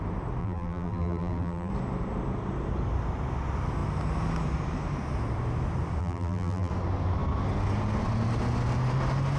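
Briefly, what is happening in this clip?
City road traffic heard from a moving bicycle: a steady rush of road noise. Motor vehicles pass in the lanes alongside.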